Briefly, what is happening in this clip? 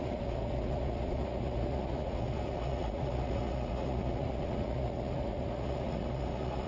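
Cessna 172's engine and propeller drone, heard from inside the cockpit on approach and landing, with wind noise.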